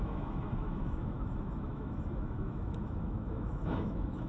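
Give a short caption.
Steady road and engine noise of a moving car, picked up by a dashcam microphone inside the cabin.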